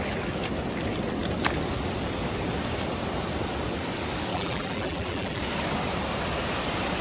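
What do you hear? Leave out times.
Ocean surf washing in over shallow sand at the water's edge: a steady rushing wash of water.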